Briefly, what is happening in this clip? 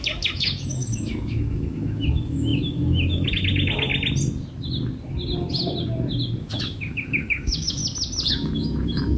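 Small songbirds chirping and trilling in quick runs of notes, over and over.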